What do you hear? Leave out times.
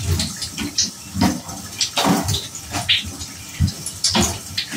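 Bare feet treading on chunks of wet slime on a bathtub floor.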